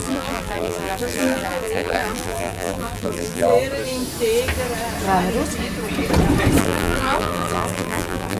Zugankunft Grellingen - Zugankunft Grellingen
Zugankunft in Grellingen im Laufental, Birs
Grellingen, Schweiz, 12 June 2011, 11:15